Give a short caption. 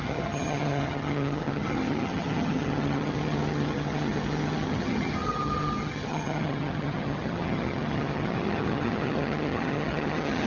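Heavy diesel trucks and cars running slowly around a tight hairpin bend, their engines droning.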